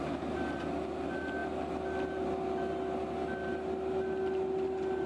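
Boatyard travel lift running, with a steady engine hum and its warning beeper sounding short, even beeps about one and a half times a second.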